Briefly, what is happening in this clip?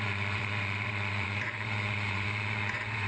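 Powered paraglider's Simonini two-stroke engine and propeller running, with wind rushing over the microphone.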